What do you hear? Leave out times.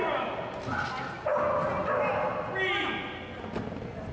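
Dogs barking and yipping over indistinct talking, with a few sharp thumps.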